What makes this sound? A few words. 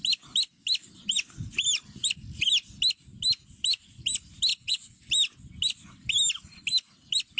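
animal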